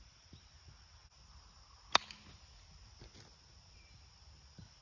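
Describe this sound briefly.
Sharp cracks of a plastic wiffle ball bat hitting a wiffle ball.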